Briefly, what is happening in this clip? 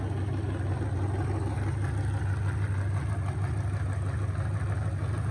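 Blueprint 383 stroker small-block Chevy V8 on an engine run stand, fired through open headers.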